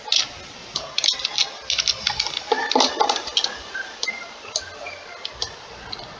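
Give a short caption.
Computer mouse and keyboard clicking: scattered single clicks.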